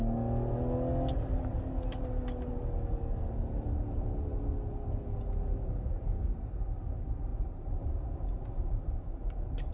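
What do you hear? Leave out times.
Ford Explorer's engine, heard from inside the cabin, revving up under acceleration.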